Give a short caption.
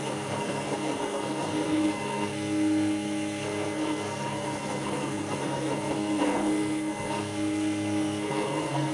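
Small electric motor of a lathe-mounted milling spindle running steadily with a steady whine, driving a 4 mm end mill through a toothed belt as it cuts a slot into a brass piston, with the cut making small swells in the sound.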